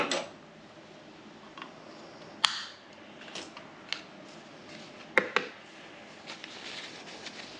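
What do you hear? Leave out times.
Handling noises: paper towel rustling and small containers being picked up and set down.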